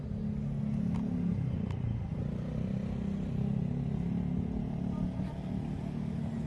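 An engine running steadily with a low rumble, with two light clicks about one and one and a half seconds in.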